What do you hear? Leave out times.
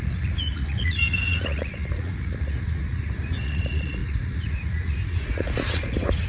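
Birds chirping in short calls over a steady low rumble outdoors.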